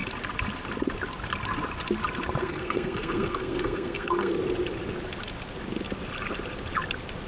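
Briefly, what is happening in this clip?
Underwater sound picked up by a camera held below the surface: muffled sloshing and bubbling water with many scattered small clicks and crackles.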